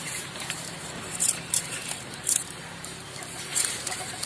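Near-quiet background: a faint steady low hum with a few short, soft clicks scattered through it.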